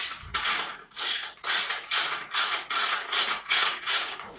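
A 10 mm socket on a ratchet handle is worked back and forth to undo a rear fender mounting nut. Each back-stroke gives a short burst of ratchet clicks, about two bursts a second, in an even rhythm.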